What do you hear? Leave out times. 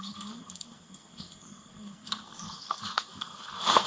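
Light clicking and rustling of fishing line and gear being handled.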